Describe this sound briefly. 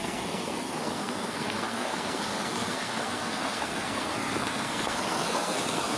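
Steady rushing of flowing water as the fish pond is drained.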